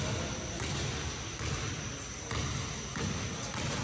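A run of heavy thumps, about one every 0.8 seconds, each trailing off in a short low rumble.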